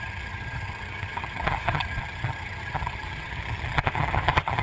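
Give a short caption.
Go-kart engine running under load through a lap, swelling and easing off as the driver accelerates and slows for corners, heard from a camera on the kart, with heavy wind buffeting on the microphone.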